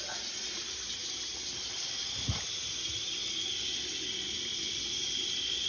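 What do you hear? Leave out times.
Water running steadily into a sink, heard from inside the cabinet below while the drain and supply lines are checked for leaks.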